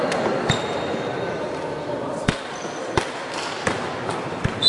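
A volleyball being struck and bouncing: several sharp thumps a second or so apart. Near the end a referee's whistle gives one long, loud blast, over faint voices.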